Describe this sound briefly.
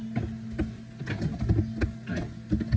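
Typing on a computer keyboard.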